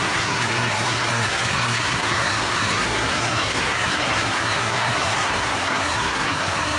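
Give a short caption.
Model trains running on the layout: a steady rattle of wheels over the track.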